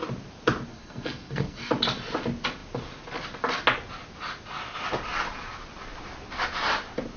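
Scissors cutting a heavyweight plastic diffusion sheet: a string of irregular snips and clicks, with the stiff sheet rustling and crinkling between cuts.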